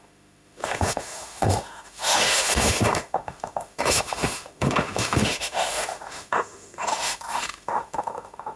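Paper pages of a book being turned, rustling and scraping in a series of short bursts with a few sharper knocks of handling.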